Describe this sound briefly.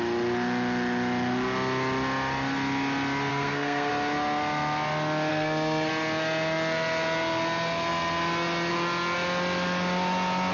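Triumph TR4 fast-road-tuned inline four-cylinder engine running on an engine dyno. It is blipped a few times early.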